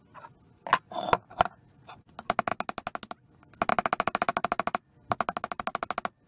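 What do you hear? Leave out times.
Cast-iron bench vise being taken apart: scattered sharp metal knocks and clanks as parts are handled and a hammer taps a pin punch.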